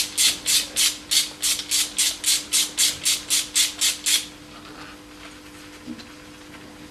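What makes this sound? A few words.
ratchet wrench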